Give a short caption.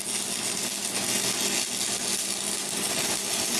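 Stick welding arc crackling and sputtering steadily on steel, with a steady hum under it, as a plate is welded between the leg bolts inside a table's steel pedestal base.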